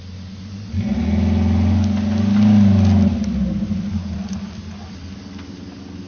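Off-road 4x4 engine revving up sharply about half a second in and holding high for a couple of seconds, then easing back to a quieter, steady run.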